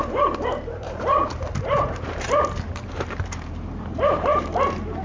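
A dog giving short, high-pitched yips, about ten in all, in quick groups of two or three.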